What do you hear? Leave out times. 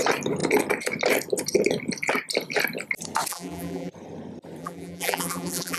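Close-miked mouth sounds of biting into and chewing a round soccer-ball-patterned candy: dense wet squishing and smacking clicks.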